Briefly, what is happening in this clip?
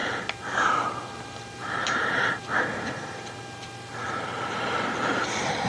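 A person breathing through the nose in short puffs while working at a stubborn small screw.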